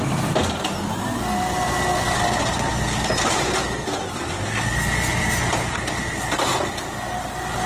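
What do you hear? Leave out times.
Automated side-loader garbage truck at work: its diesel engine revs up and down repeatedly as the hydraulic arm lifts and dumps carts, with clanks and knocks of the bins and arm.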